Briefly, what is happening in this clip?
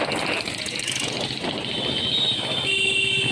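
Motorcycle engine running on the move in street traffic.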